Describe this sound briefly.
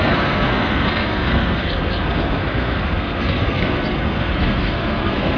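Steady outdoor rush of wind and breaking sea below a cliff.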